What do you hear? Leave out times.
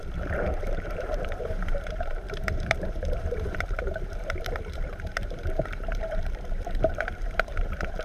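Muffled underwater sound from a GoPro inside its waterproof housing: a low rumble of water movement with scattered sharp clicks and a thin steady whine.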